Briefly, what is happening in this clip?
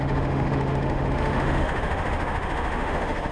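Helicopter noise.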